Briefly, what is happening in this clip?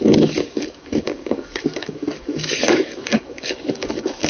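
Handling noise from small wooden cubes: irregular light clicks and knocks as the blocks shift against each other, with rustling and rubbing on the paper-covered table while rubber bands are stretched around them.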